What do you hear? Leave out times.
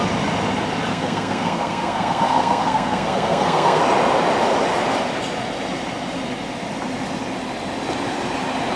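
Container freight train's wagons rolling past close by.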